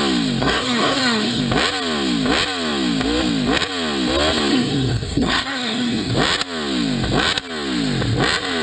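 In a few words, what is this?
motorcycle engine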